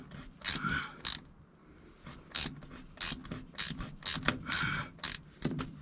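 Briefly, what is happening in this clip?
Ratcheting wrench clicking as a hydraulic hose fitting on a dozer winch's hydraulic pump is turned.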